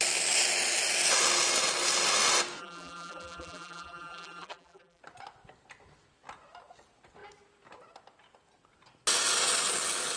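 Electric arc welding in two runs of about two seconds each, a steady crackling hiss, as a caster mounting plate is welded to a square-tube steel table leg. Between the two runs come quiet clicks and knocks as the caster and leg are handled.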